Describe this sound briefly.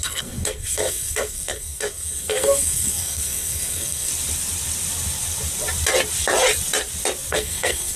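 Chopped garlic sizzling in hot oil and margarine in a wok, with a metal spatula scraping and clinking against the wok in quick strokes as it is stirred. The stirring comes in two spells.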